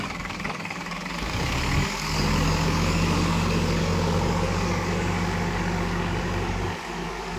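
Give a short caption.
Escorts Digmax backhoe loader's diesel engine running as the machine works its front loader bucket through loose soil.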